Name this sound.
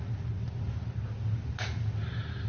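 snaps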